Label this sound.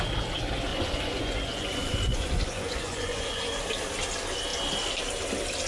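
water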